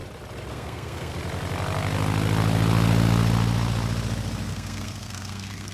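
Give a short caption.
Propeller airplane engine idling steadily.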